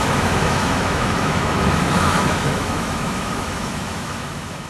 Benevento, Italy - train announcement
The recording was made on the train between Benevento and Avelino, a rail line that was shut down in October 2012.